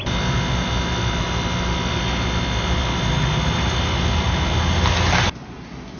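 Steady mechanical rumble with thin, steady whining tones above it, starting suddenly and cutting off abruptly near the end.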